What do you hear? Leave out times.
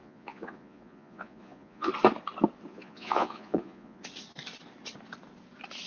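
Paper seed packets rustling and knocking together as hands shuffle through them in a cardboard box.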